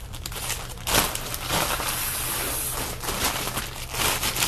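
Plastic mailer bags crinkling and rustling in irregular handfuls as clothes are pulled out and handled.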